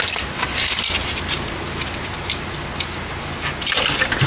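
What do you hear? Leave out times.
18650 lithium-ion cells clicking and knocking against each other and into plastic cell holders as they are handled and set down.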